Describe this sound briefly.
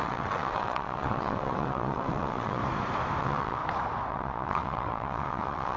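Ice hockey play: a steady scraping hiss of skate blades on ice, with several sharp clacks of sticks and puck.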